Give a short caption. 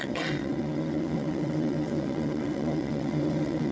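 Cabin noise of a Boeing 737 heard from inside over the wing: its CFM56 jet engines running steadily at low taxi power, a loud even hum with a steady whine.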